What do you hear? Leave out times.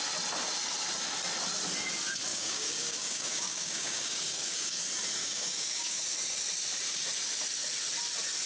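Steam locomotive letting off steam.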